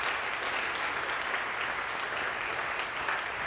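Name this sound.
applause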